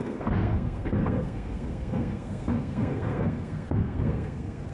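Aerial firework shells bursting: a run of booms with a low rumble between them, the sharpest about half a second in and just before four seconds in.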